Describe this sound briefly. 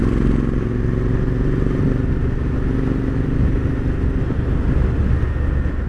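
Royal Enfield Interceptor 650's parallel-twin engine and exhaust running at a steady cruise, heard from the rider's seat with wind rushing over the microphone. The engine note holds level, with no revving.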